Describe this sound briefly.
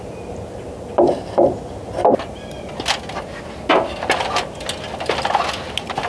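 Irregular knocks and thuds of lumber boards, a dozen or so at uneven spacing.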